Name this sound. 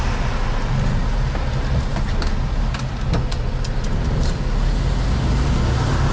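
truck engine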